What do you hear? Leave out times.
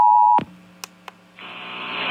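Emergency Alert System flash flood warning played over an FM clock radio. Three short bursts of warbling data header come first.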